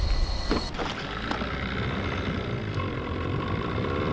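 A vehicle running, a steady low rumble with noise above it; the sound changes abruptly about a second in.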